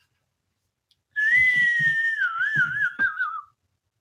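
A person whistling one long note that starts about a second in, slides slowly down in pitch and wavers near the end.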